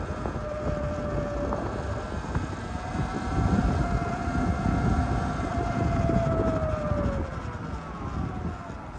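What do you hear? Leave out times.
Sur-Ron electric dirt bike riding along, its motor whine rising and falling with speed over wind noise and road rumble.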